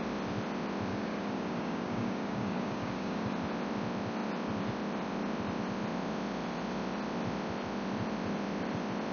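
Laminar flow hood blower running, a steady rush of filtered air with a low hum under it.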